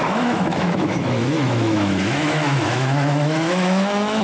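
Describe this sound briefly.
Škoda Octavia WRC rally car's turbocharged four-cylinder engine revving up and down hard as the driver shifts and lifts through a tight corner, with tyre squeal as the car slides.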